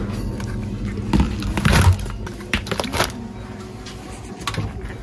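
Plastic spray bottles of cleaner handled on a shelf and dropped into a plastic shopping basket: a few knocks and clatters, the loudest about two seconds in, over a steady low hum.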